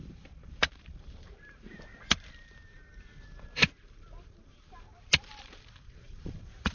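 Sharp blows of a hand tool struck at an even, unhurried pace, six strikes about a second and a half apart, over a low rumble.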